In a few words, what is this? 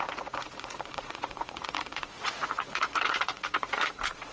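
induction cooktop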